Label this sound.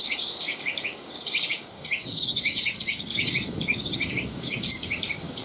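birds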